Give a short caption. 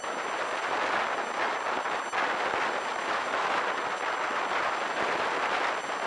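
Wind buffeting the microphone.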